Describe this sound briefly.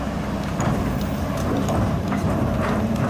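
Hitachi hydraulic excavator's diesel engine running steadily under load as it digs and swings. Irregular clatter and knocks of rock and sand run through it as the bucket scrapes the pit floor and dumps into a dump truck bed.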